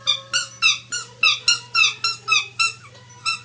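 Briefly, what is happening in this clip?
A guinea pig wheeking.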